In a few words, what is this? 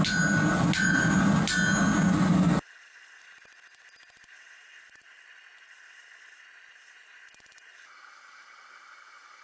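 hammer on anvil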